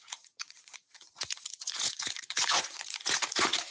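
Foil wrapper of a 2023 Bowman Baseball hobby pack being torn open and crinkled by hand. A few scattered crackles come first, then a dense run of crinkling and tearing starts about two seconds in.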